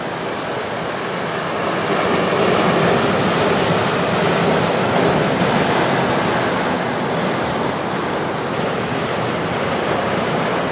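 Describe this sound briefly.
Ocean surf breaking and washing over rocks, a continuous rush that swells and ebbs with the waves.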